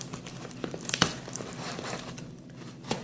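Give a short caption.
Scissors cutting through packing tape and brown wrapping paper on a cardboard box, with paper crinkling and tearing and scattered sharp snips and clicks.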